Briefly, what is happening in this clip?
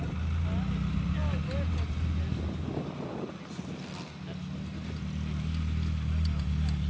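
Renault Clio hatchback engine working under load at low revs, the revs swelling and easing off in repeated surges as the car climbs a grassy slope.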